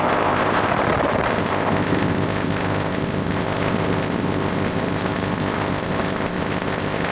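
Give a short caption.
Helicopter noise heard from on board: a steady, loud drone of rotor and engine with no break.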